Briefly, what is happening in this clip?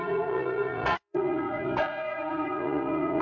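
A single swinging church bell tolling.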